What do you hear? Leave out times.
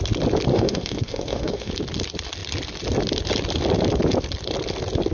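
Outdoor sound of a dry grass and brush fire burning, an irregular crackling and hissing noise with wind on the microphone.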